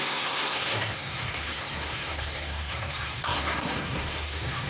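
Fritter batter deep-frying in hot oil in a wok: a steady sizzle and bubbling, loudest in the first second after the batter goes in, then settling lower. One sharp click about three and a half seconds in.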